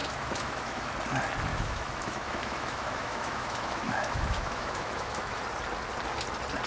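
Heavy rain falling steadily on a pop-up canopy, with scattered drips. There are two short low thumps, about two and four and a half seconds in.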